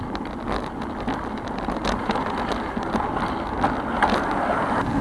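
Bicycle riding on a concrete road: a steady rush of road noise with light, irregular clicks and rattles scattered through it.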